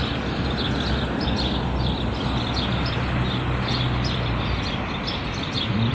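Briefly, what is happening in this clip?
Outdoor ambience: a steady hum of distant city traffic with small birds chirping again and again throughout.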